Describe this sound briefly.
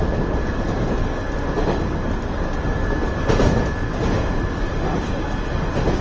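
JR Central 117 series electric train running at speed, heard from the cab: steady wheel-and-rail rumble and running noise. A few louder knocks come as the wheels cross rail joints and points.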